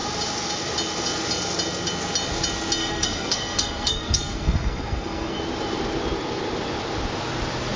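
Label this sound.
freight train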